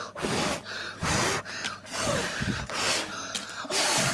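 A person gasping and breathing hard in repeated breathy bursts, about two a second, some with a short rise or fall in pitch.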